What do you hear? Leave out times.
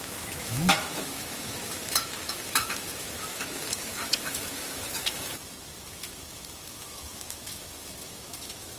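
Marinated chicken pieces sizzling in a large cast-iron pan on a camping burner, with a few sharp clicks.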